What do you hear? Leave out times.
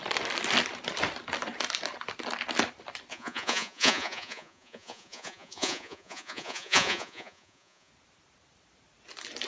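A FedEx Express plastic mailer bag crinkling loudly as it is handled and pulled open, with sharp crackles and some tearing of the plastic.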